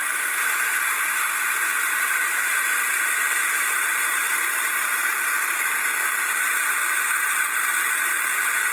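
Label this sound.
wind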